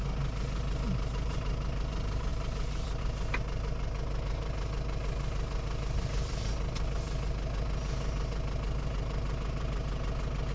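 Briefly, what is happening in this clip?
A vehicle's engine idling steadily, heard from inside the cab.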